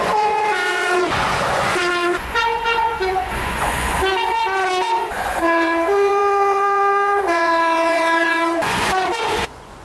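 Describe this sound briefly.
Two-tone train horns sounded repeatedly by passing trains, each blast a steady chord stepping between a high and a low note, along with the noise of trains passing at speed. The first horn drops in pitch as an electric Pendolino express passes.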